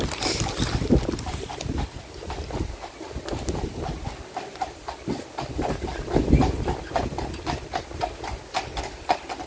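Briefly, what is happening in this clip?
A team of horses pulling a horse-drawn hearse, their hooves clip-clopping on a tarmac road. The hoofbeats grow steadily louder as the horses draw near.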